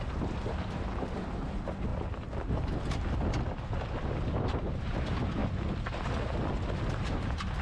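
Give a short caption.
A vehicle driving, its engine running low and steady under heavy wind noise on the microphone.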